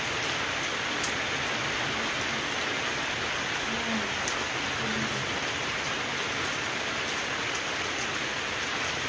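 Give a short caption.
Steady rain falling on wet pavement, an even continuous patter.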